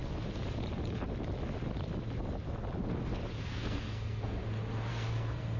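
Strong wind buffeting the microphone in heavy rain at sea, over the steady low hum of the boat's engine. The higher hiss drops away suddenly near the end.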